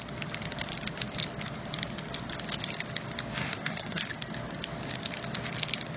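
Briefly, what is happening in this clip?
Foil wrapper of a baseball card pack crinkling and tearing open by hand.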